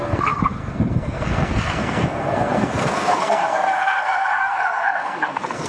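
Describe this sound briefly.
Tyres of an Audi e-tron GT skidding as the electric car drifts, with no engine note heard.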